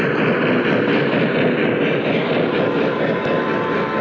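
O-gauge three-rail model train, a Southern Pacific steam locomotive's tender and passenger cars, rolling past close by: a steady rumble of metal wheels on the rails.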